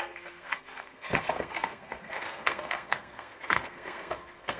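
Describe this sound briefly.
Cardboard packaging being handled: a small cardboard box is pulled from a larger carton and its flaps opened, a steady run of rustling and scraping with a few sharper knocks.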